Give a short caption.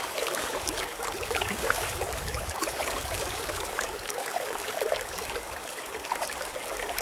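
River current running over a riffle: a steady, even rush of flowing water.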